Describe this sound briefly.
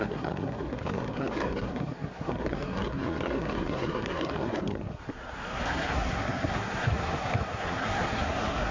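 Strong wind rushing and buffeting the microphone, mixed with vehicle and road noise.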